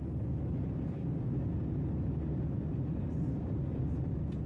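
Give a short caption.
Jet airliner cabin noise heard from a window seat during the climb after takeoff: the engines and rushing airflow make a steady, loud low rumble.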